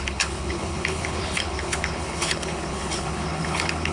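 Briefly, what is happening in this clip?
Small screwdriver backing screws out of the plastic goggle housing: faint scattered clicks and scrapes.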